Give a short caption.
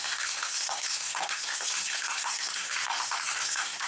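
Battered chicken lollipops deep-frying in hot oil: dense sizzling and crackling that grows louder as more pieces go into the pan.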